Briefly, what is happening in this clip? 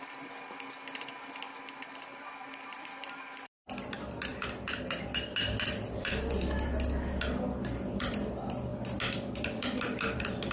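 A metal stirring rod clinking and scraping against the inside of a glass beaker as a thick gel is stirred, in quick, irregular ticks.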